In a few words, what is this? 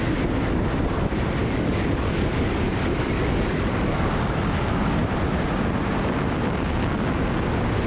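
wind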